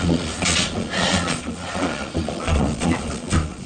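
Towel rubbing the wet fur of an Alaskan Malamute standing in a bathtub, a rustling scrub broken by several dull knocks and bumps against the tub.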